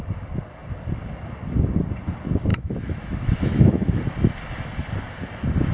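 Wind buffeting the microphone in uneven gusts, with one sharp click a little before the middle.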